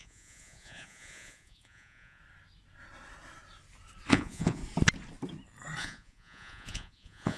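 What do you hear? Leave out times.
Handling noises as the camera is repositioned and tools are picked up at the mower: scattered knocks and clicks.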